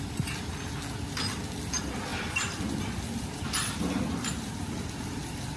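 Workshop metalwork: scattered sharp metal clinks and knocks, about six of them, the loudest about two seconds in, over a steady low machine hum.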